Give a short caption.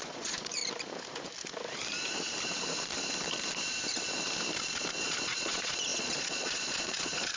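Scattered light clicks, taps and rattles of hands and hardware working an old exterior door loose from its frame.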